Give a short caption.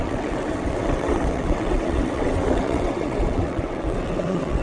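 Food processor motor running steadily, puréeing butternut squash soup thinned with stock.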